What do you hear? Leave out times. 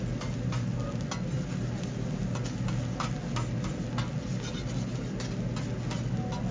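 Food sizzling on a steel teppanyaki griddle while a metal spatula scrapes and taps the flat-top, chopping and turning rice, egg and cabbage.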